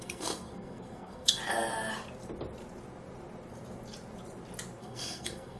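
Soft close-miked chewing with a few faint clicks and small mouth sounds over a steady low hum, with one slightly louder mouth sound a little over a second in.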